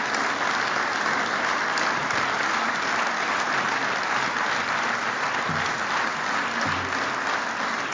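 Audience applauding, a steady, even clapping throughout.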